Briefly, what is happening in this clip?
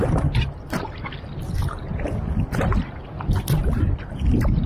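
Wooden Greenland paddle blades dipping into the sea with each kayak stroke: repeated irregular splashes and drips, with water gurgling along the hull.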